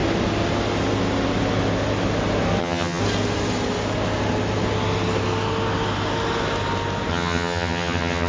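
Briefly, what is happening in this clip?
Tracked tree harvester running, its diesel engine and hydraulics working steadily as the boom and felling head move.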